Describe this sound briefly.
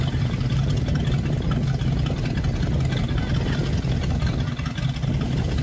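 An engine running steadily at low speed, a low, even hum.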